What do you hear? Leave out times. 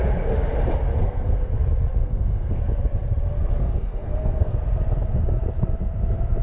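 Budapest tram riding and gathering speed: the electric traction motors give a whine that rises steadily in pitch over a heavy rumble of the running gear, with scattered sharp wheel clicks on the rails.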